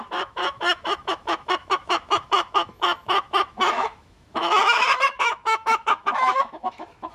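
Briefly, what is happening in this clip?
Several hens cackling loudly in long bouts of rapid, repeated clucks with brief pauses between bouts. This is the noisy cackling that non-laying hens keep up while another hen of the flock is laying.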